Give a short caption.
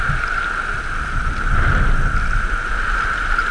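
Sea water lapping and sloshing around a camera held at the water's surface, over a steady hiss.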